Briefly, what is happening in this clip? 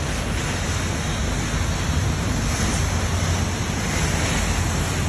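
Open-deck ferry ride: wind buffeting the microphone and water rushing past the hull over a steady low rumble from the ferry's engine.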